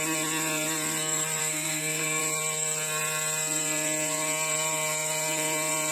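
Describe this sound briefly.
ME9100 pneumatic air scribe fitted with a muffler, running steadily as its carbide needle chips concretion rock away from a fossil crab.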